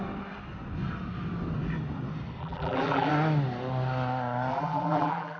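Fiat Seicento rally car's engine revving as it is driven hard through a tight stage section, its pitch rising and falling with throttle and gear changes; loudest about two and a half to three and a half seconds in.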